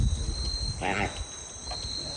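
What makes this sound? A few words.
proboscis monkey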